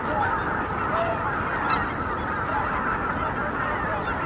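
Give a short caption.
A huge flock of greater white-fronted geese calling in flight: a dense, continuous chorus of overlapping honks.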